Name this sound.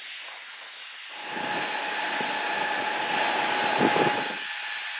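jet engine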